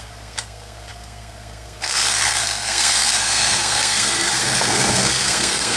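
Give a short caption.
Corded electric fillet knife running as it cuts catfish fillets.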